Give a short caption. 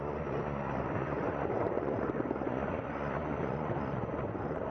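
Sikorsky S-64 Skycrane heavy-lift helicopter hovering low over water with its snorkel down, its twin turboshaft engines and six-blade main rotor running steadily, a thin high turbine whine over the rotor noise.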